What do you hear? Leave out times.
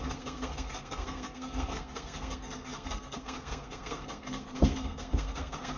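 Antique Singer treadle sewing machine running, its needle and mechanism clattering in a fast, even rattle with a low hum from the treadle drive.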